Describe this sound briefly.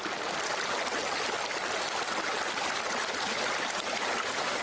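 Two bathing-pool water spouts pouring from a stone wall into the pool, a loud, steady rush and splash of falling water.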